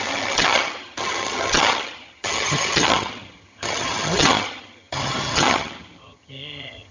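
Revolver firing five shots about a second and a bit apart, each sharp crack trailing off briefly.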